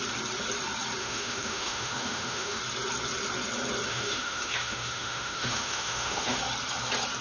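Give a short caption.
Bathroom sink tap running steadily while a face mask is rinsed off by hand.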